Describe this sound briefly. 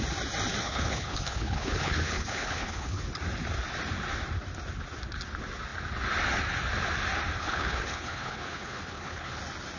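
Wind rushing over a phone microphone while skiing downhill, with the hiss of skis scraping across groomed snow rising and falling through several turns.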